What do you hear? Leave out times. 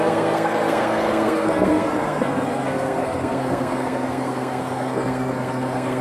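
Borewell drilling rig's engine running steadily.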